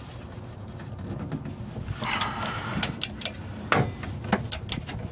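A long wrench working a bolt in a car's engine bay: a brief squeak about two seconds in, then a run of sharp, irregular metal clicks and knocks through the second half.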